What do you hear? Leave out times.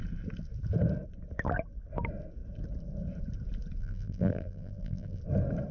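Underwater sound around a freediver: a steady low rumble of moving water with scattered knocks and clicks.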